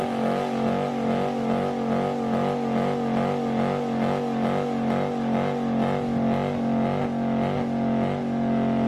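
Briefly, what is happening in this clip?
Dodge Charger's Hemi V8 at high revs during a burnout, rear tyres spinning on concrete.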